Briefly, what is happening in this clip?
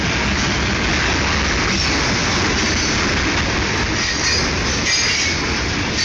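Freight train tank cars rolling past: a steady heavy rumble of steel wheels on rail, with short high-pitched wheel squeals coming and going.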